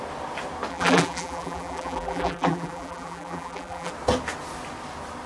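A pot heating over a burning titanium Vargo Triad alcohol stove: a faint steady hiss with a few sharp, irregular ticks and knocks from the heating pot, the loudest about half a second in.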